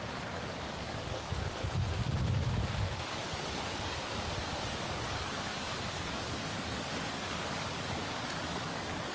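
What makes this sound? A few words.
stream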